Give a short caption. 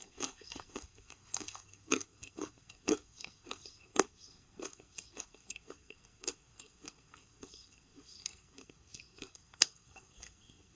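Close-up crunching and chewing of dry chunks of edible clay.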